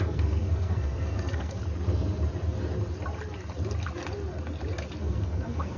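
Tap water running steadily into a basin of live blue crabs in a steel sink, with scattered light clicks and knocks from the shells and the metal tongs.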